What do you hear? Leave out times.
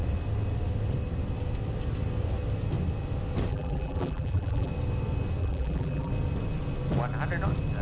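Airbus A320 jet engines running up to takeoff thrust on the takeoff roll, heard from inside the cockpit: a loud, steady rumble.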